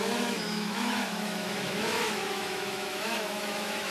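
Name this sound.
drone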